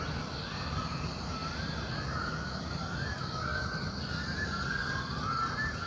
Soundscapes > Nature
Asian Koel in Nature – Smartphone Recording (Wind & Traffic Background)
Asian Koel (Cuckoo) bird singing clearly in the morning. Recorded via smartphone in a real natural environment. The audio captures authentic outdoor textures, including subtle background birds, light wind hitting the microphone, and faint traffic noise from a distance.